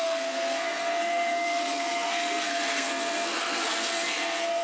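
A pack of 250cc motocross bikes at full throttle off the start, several engines revving hard together, with one high engine note held steady throughout.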